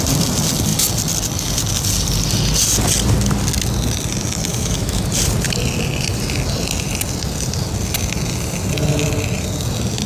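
Polyurethane expanding foam being sprayed from an aerosol can, hissing with scattered small clicks and a louder spurt about two and a half seconds in.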